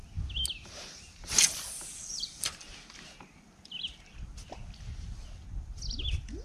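A bird repeatedly gives a short, sharply bending call every second or two over a low rumble, with a few sharp clicks or knocks, the loudest about a second in.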